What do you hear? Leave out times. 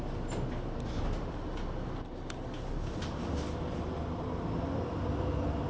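A city bus's diesel engine and road noise heard from inside the bus as it drives along, with a steady low rumble and occasional short clicks and rattles.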